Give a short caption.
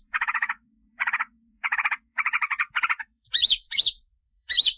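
Female greater green leafbird (cucak hijau) calling: quick clusters of short, sharp chirps and squawks with brief pauses between them.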